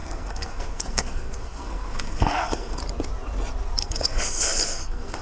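Close-miked eating sounds of beef bone marrow: wet sucking and chewing, with many small clicks as a metal spoon scrapes marrow from inside the bone, over a steady low hum.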